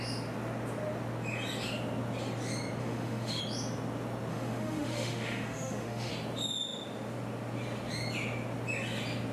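Degus chirping and squeaking: short high calls, some falling in pitch, about one or two a second, over a steady low hum that stops near the end.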